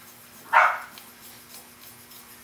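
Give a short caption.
Steel plane iron rubbed back and forth flat on a fine diamond sharpening plate wet with Simple Green and water: a steady, quiet scraping of steel on diamond grit as the blade's back is flattened.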